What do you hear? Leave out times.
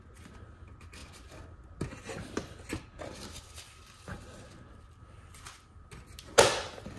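Handling of a torque wrench's plastic storage case and foam insert: faint rustling and small scattered clicks.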